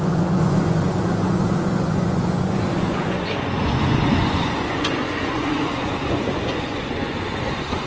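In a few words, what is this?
crossing bell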